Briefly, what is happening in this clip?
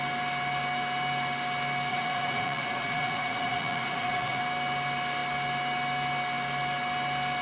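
HumminGuru ultrasonic record cleaner in its drying cycle: its fan and record-turning motor running with a steady hum and several high, constant whining tones.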